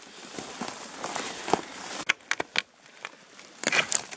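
Footsteps pushing through dry brush and undergrowth: leaves rustling, then twigs and dry stems crackling and snapping in a series of sharp cracks from about halfway through.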